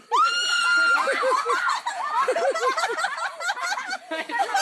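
A girl's long, high-pitched scream of fright as a rooster chases her, followed by a rapid run of short cries and laughter.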